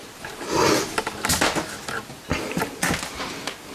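Footsteps on bare wooden floorboards: a few irregular knocks about half a second to a second apart, with a brief rustle about a second in.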